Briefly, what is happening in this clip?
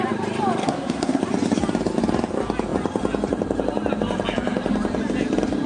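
Background voices with a motorcycle engine running in a fast, even pulse.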